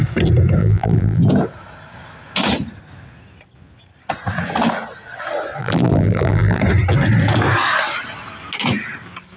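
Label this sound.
skateboard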